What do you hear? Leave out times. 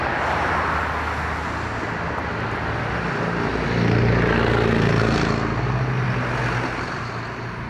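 Airliner jet engines running, rising and falling in swells: the Boeing 747-400F freighter's four engines as it taxis onto the runway.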